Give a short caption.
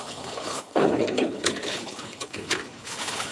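Vending machine dispensing a can.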